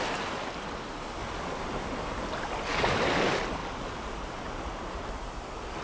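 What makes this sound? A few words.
ocean waves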